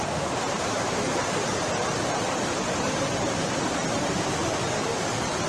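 Muddy floodwater from streams overflowing after heavy rain, rushing steadily across a road in a continuous roar of water.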